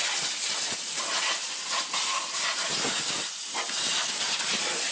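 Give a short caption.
Compressed-air blow gun blasting dust off an engine bay.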